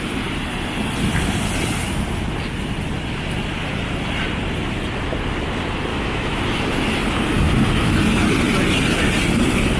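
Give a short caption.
Ocean surf breaking and washing over a rocky shore, swelling louder a few times with each set of waves, with wind buffeting the microphone.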